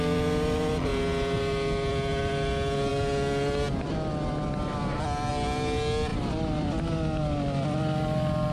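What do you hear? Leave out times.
Small-displacement motorcycle engine under way.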